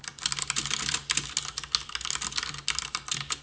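Fast typing on a computer keyboard: a dense run of key clicks for about three seconds, stopping shortly before the end.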